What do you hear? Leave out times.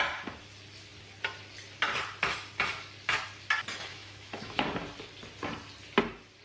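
Roasted peppers and vegetables being scraped off a metal baking tray and dropped into a plastic blender jug: irregular clicks, taps and clatter of metal and plastic, over a steady low hum.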